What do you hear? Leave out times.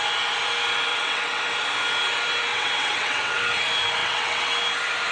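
Tymo hot-air blow-dry brush running steadily, its fan and motor blowing with a few steady whining tones in the noise.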